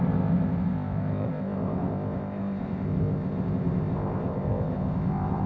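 Fire ladder truck's diesel engine idling steadily, an even low drone that holds the same pitch throughout.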